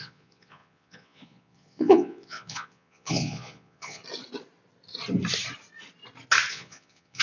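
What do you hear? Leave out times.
Pani puri being eaten fast: crisp puri shells cracked open and crunched, with slurping of the spiced water and chewing, in many short irregular bursts.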